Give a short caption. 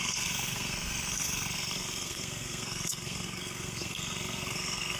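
Crunchy chewing of raw jicama slices, with a few faint clicks, over a steady low outdoor rumble.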